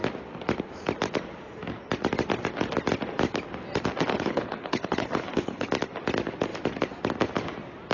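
Aerial fireworks display going off in a rapid, dense string of bangs and crackles, many per second, growing thicker about two seconds in.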